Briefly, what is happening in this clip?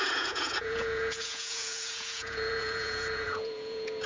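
Wood being sanded: a continuous rasping rub with a few knocks.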